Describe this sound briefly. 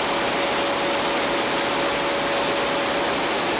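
Loud, steady machinery noise of large marine diesel engines running in a ship's engine room.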